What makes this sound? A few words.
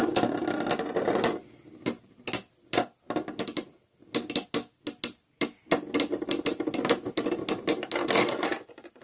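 spinning top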